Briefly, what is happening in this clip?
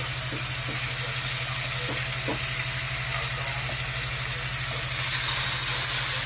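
Steady sizzling hiss of food cooking on an electric grill, over a low, constant hum.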